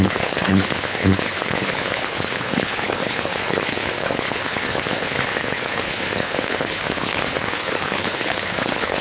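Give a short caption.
Steady hiss with scattered clicks and crackles, the noise of a blank soundtrack on silent archival film.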